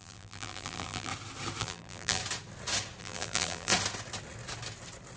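Plastic bag of oiled, seasoned broccoli florets crinkling and rustling as it is shaken and handled. A busy run of crackles starts about half a second in and is loudest through the middle.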